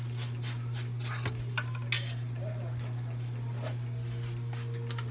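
Scattered light clicks and knocks of small objects being handled, the sharpest about one and a half seconds in, over a steady low hum.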